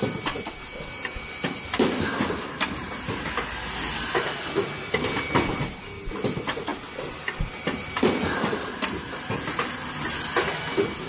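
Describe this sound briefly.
Automatic N95 cup mask machine running.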